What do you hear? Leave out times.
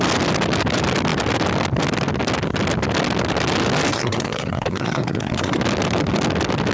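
Wind rushing and buffeting across the phone's microphone at the side window of a moving car, over the steady road noise of the car.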